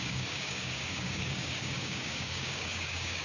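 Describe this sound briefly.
Heavy rain falling on floodwater that covers a street, a steady hiss.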